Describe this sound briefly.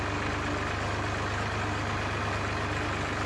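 Massey Ferguson 231 tractor engine running steadily.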